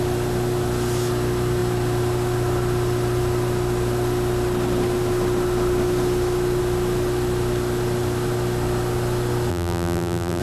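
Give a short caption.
Steady electrical hum with a few fixed tones, unchanging throughout.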